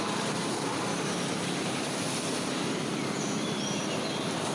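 Steady outdoor background noise, a wind-like or distant-traffic hiss, with a few faint short high chirps about three and a half seconds in.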